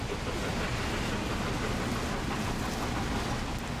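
Steam-hauled passenger train running away over the tracks, its coaches rolling on the rails, with steady rain falling.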